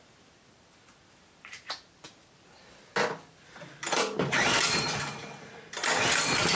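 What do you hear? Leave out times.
Portable generator's gasoline engine being pull-started: a few short cranking bursts.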